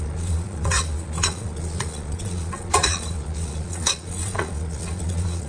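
A steel spoon stirring and scraping through peanuts, coriander seeds and grated coconut dry-roasting in a steel pan, with sharp clinks against the metal about once a second over a steady low hum.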